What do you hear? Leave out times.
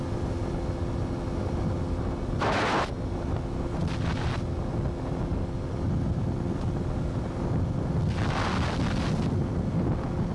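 Aprilia RS4 125's single-cylinder four-stroke engine running at a steady cruising speed under heavy wind rush on the microphone. Short rushes of noise rise and fade a few times over it.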